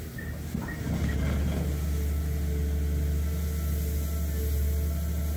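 Excavator engine and hydraulics running steadily as an orange-peel scrap grapple bites into a pile of metal turnings. There is a sharp clank about half a second in, then about a second of crunching rattle as the claws close through the shavings, and the machine's low drone grows louder as the load is lifted.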